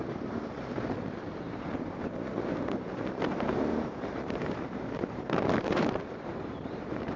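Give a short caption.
BMW R 1200 GS Adventure flat-twin motorcycle running at speed over a rough gravel track, mostly heard as wind buffeting the camera microphone, with a few knocks from the bike jolting over stones.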